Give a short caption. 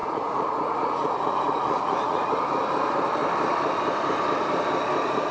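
Reversing beeper of a radio-controlled model truck or construction machine.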